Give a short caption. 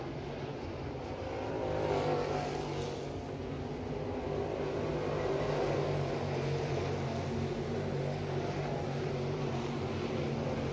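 Dirt-track crate late model race cars running laps, their V8 engines blending into one continuous engine sound that swells several times as cars pass by.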